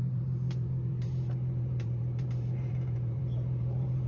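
Car engine idling steadily with a low, even hum, and a few light clicks over it.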